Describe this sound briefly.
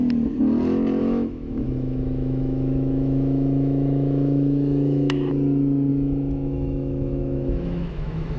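Porsche 911 flat-six engines accelerating hard one car after another. The pitch climbs and drops back with each gear change.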